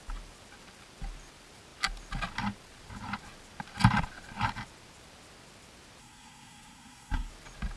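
Baby skunks bumping and scrabbling against the camera, heard as a series of close knocks and scrapes on the camera body in short clusters with quiet gaps between them; the loudest knock comes about four seconds in, as the picture shakes.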